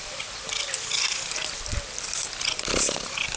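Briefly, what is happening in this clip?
Several cats crunching dry kibble from plastic bowls.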